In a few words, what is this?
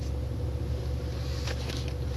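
rumble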